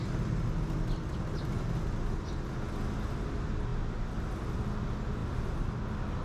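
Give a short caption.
Street traffic on a busy city road.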